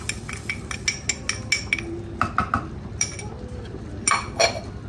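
A spoon clinking against kitchen containers: a quick run of light ringing taps, about five a second, then a few louder, spaced knocks and clinks.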